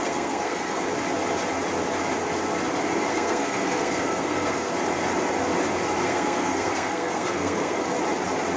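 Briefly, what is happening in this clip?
CSJ-B rubber coarse crusher running, a loud, steady mechanical clatter with a constant hum and no change in level, typical of the machine crushing rubber.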